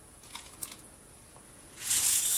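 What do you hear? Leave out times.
Crunchy fishbowl slime, clear glue slime full of clear plastic fishbowl beads, being mixed and squeezed by hand in a glass bowl. The beads give scattered crackles and clicks.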